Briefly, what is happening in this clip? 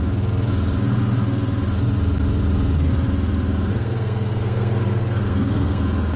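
Rockville K9 V3 12-inch subwoofer playing a low bass test tone of about 40 Hz at around 1,000 watts RMS, a loud continuous drone.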